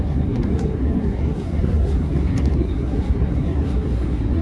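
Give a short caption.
Steady low drone inside the cabin of a De Havilland Canada Dash 8-400 waiting at the gate, its propellers not yet turning.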